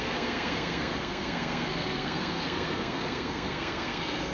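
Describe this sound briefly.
Paxman Valenta V12 diesel of an HST class 43 power car working hard, a steady engine note that slowly fades as the train draws away.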